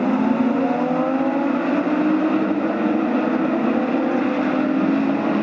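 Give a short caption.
A pack of GT Cup race cars (Lamborghini Gallardo, Porsches and Ferraris) running through a corner together, many engines heard at once.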